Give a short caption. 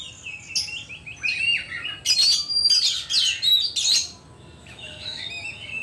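Oriental magpie-robin (kacer) singing loudly in a long, fast, varied run of whistles, trills and harsh notes.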